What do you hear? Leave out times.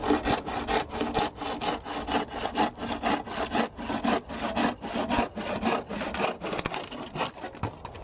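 Hand rip saw cutting through a timber board.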